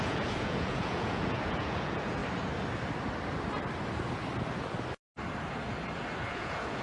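Steady rumble of distant city traffic with the engine noise of an airliner on approach. The sound cuts out completely for a split second about five seconds in, then the same steady rumble resumes.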